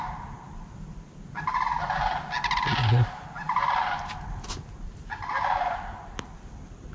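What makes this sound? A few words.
bird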